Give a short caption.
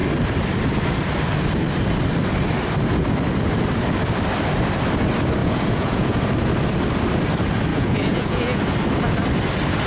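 Steady wind noise on the microphone of a moving vehicle, mixed with engine and tyre noise of surrounding road traffic.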